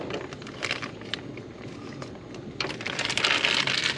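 Thin clear plastic parts bag crinkling and crackling as it is handled and opened, with a louder stretch of crinkling from about three seconds in, lasting about a second.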